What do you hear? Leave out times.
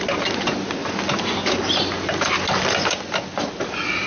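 Hydraulic bottle jack being pumped under a tractor's front axle, raising the wheel: scattered metallic clicks and knocks from the jack handle, irregularly spaced.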